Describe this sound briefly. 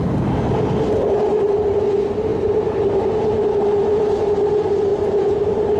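Inside a BART train car while it runs: the steady rumble and rush of the train on the rails, topped by a droning whine.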